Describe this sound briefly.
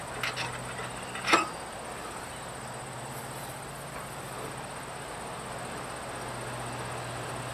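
Metal tools clinking, scraping and ticking against a trailer wheel hub as the wheel is fitted and its lug nuts are turned by hand with a wrench.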